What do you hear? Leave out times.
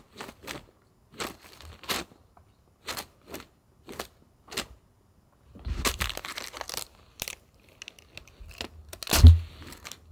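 Quick scratching and crinkling strokes in irregular runs.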